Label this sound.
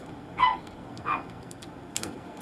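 screwdriver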